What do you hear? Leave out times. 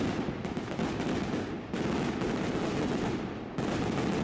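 Daylight fireworks display.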